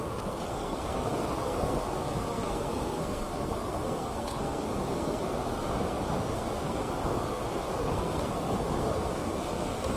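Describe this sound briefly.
Low surf breaking and washing up a sandy beach: a steady rushing wash of small waves running up the shore.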